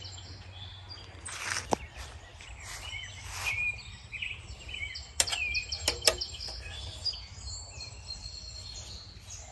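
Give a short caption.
Songbirds singing, with runs of short chirps and quick falling notes. A few sharp clicks cut in.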